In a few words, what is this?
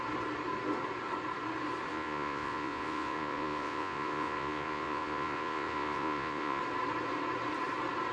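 speaker hum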